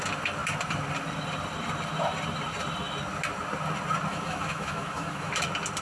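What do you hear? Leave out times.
Onion and ginger-garlic masala frying in oil in an iron kadai, with faint scattered crackles, over a steady low hum.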